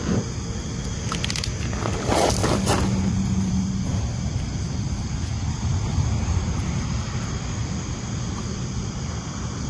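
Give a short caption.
A steady chorus of night insects, several high continuous tones.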